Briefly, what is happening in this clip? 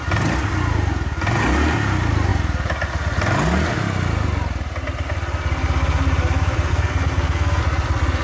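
Honda Vario 125 scooter's single-cylinder fuel-injected engine running after a rebuild with a new piston and rings and an oversize bore.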